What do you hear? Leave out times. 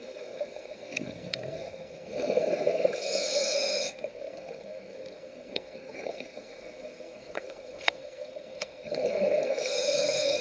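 Scuba diver breathing through a regulator underwater.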